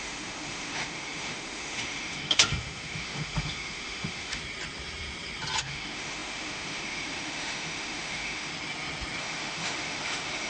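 Handheld gas torch on a blue fuel cylinder burning with a steady hiss, used to heat steel rose petals for bending. A sharp metallic clink about two and a half seconds in and a lighter one about five and a half seconds in.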